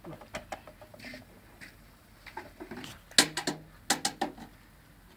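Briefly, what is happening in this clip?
Border Collie puppies yapping and squealing in play.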